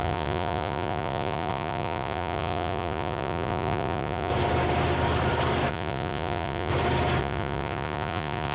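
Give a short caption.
BNSF diesel-electric locomotives pulling a loaded coal train upgrade, engines running with a steady low rumble and a droning whine. The sound grows gradually louder as the locomotives approach and come close.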